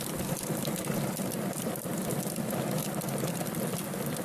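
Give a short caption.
Wood fire burning in a fireplace, crackling faintly: frequent small sharp pops and a few louder snaps over a soft steady rush of the burning logs.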